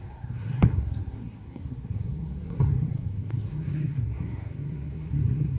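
Sharp knocks of a basketball striking a wooden backboard and rim and bouncing on a hard dirt court, the loudest about a second in, over a low, continuous hum.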